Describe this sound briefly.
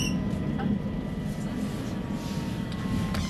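Stockholm A35 tram running at speed, heard from inside the passenger cabin: a steady low rumble of wheels on rails and running gear.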